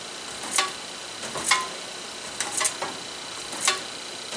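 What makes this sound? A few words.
fan blade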